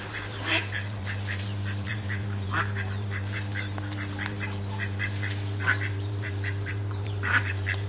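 Mallard ducks quacking in quick runs of short, repeated calls, with a few louder calls scattered through.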